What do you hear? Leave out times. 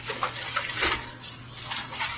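Someone rummaging through craft supplies.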